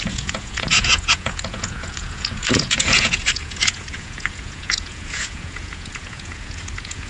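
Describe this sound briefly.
Kittens eating small pieces of meat.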